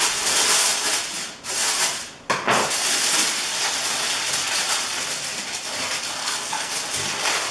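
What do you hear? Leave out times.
Aluminium foil crinkling and rustling as it is pressed and tucked around a turkey in a roasting pan.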